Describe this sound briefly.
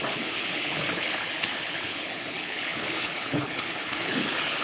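Meat for plov sizzling and frying in hot oil in a large iron kazan, the browning stage of the dish. It is stirred with a long-handled skimmer, with a few sharp knocks against the pot.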